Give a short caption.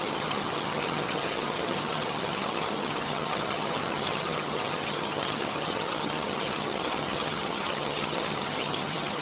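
Steady rain falling on a camping tent, an even, unbroken hiss of drops.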